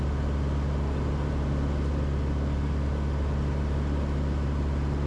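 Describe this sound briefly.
Socata TB9 Tampico's four-cylinder Lycoming engine and propeller running steadily, heard inside the cockpit, with an even drone whose pitch holds constant.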